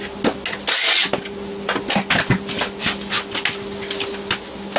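Irregular light clicks and knocks of tools and metal mower-deck parts being handled, over a faint steady hum.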